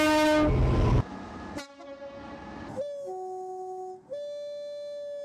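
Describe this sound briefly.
A string of British train horns, mostly two-tone horns stepping between a high and a low note, from a freight diesel locomotive and HST power cars, cut one after another with train running noise between them.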